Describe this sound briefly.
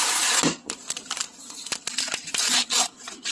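Cardboard-and-paper retail packaging of Pokémon card booster packs being torn open by hand: a run of irregular ripping and crinkling.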